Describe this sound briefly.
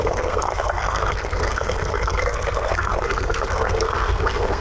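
Shallow water running and trickling steadily over rock and gravel, with hands stirring and rubbing wet chromite gravel in it.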